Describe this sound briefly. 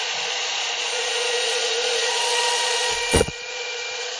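A Japanese pull saw cutting a red oak board in quick rasping strokes.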